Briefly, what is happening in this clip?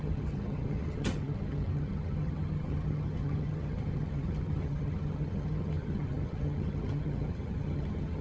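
Scania N270UD Omnicity double-decker bus under way, heard from its upper deck: the 9-litre five-cylinder diesel engine runs with a steady low drone and hum, mixed with road rumble.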